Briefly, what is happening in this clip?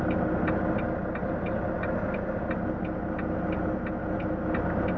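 A Volvo FM truck's diesel engine running at low speed, heard from inside the cab, with the turn-signal indicator ticking at an even pace throughout.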